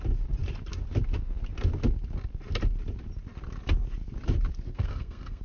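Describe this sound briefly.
Wiring harness plugs and the head unit being handled behind a car dashboard: irregular plastic clicks, knocks and rustling as connectors are plugged back in.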